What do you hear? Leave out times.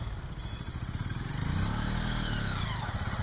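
A 2024 Honda XR150L's single-cylinder engine as the motorcycle rides up, passes close by and pulls away.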